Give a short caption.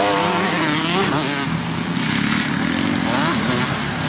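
Vintage twin-shock motocross bikes racing past.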